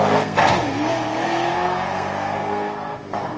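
Drag car engine at full throttle, accelerating away down the track and fading. Its pitch drops sharply at a gear shift about two-thirds of half a second in and again near the end, then climbs again after each shift.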